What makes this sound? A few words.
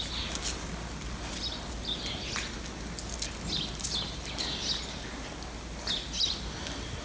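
bird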